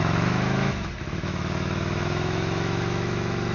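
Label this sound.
motorcycle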